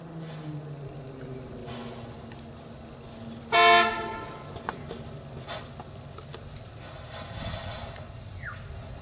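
A single short vehicle horn blast about three and a half seconds in, over the steady low running of a nearby vehicle engine.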